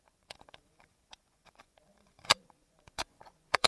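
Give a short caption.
Kitchen items being handled: scattered clicks and knocks.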